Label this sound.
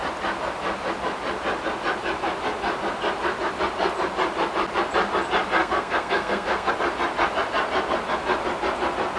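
steam locomotive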